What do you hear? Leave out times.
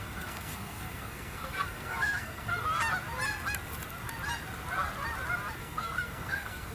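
A flock of Canada geese honking, many short calls overlapping one another without a break, over a steady low rumble.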